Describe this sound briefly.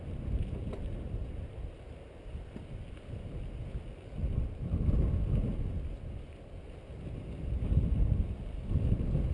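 Mountain bike riding over a dirt and rock singletrack, with tyre rumble, bike rattle and wind buffeting the camera microphone. The noise swells and fades.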